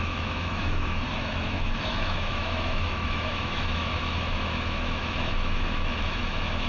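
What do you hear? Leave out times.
ATV engine running while riding a trail, its note shifting a little with the throttle, with occasional short knocks and rattles.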